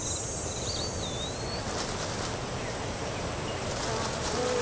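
Insects trilling steadily at a high pitch in a fast, even pulse, with a short whistle that rises and falls about a second in.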